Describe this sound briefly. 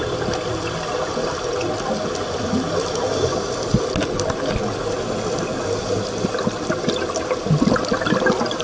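A scuba regulator heard underwater.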